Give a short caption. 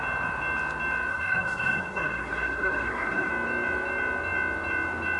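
Railroad grade-crossing warning bell ringing steadily.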